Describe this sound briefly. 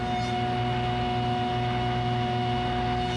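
Jet JWTS-10 table saw running with a stacked dado blade: a steady, loud motor hum, with a few faint, brief hisses as the workpiece is pushed across the dado stack.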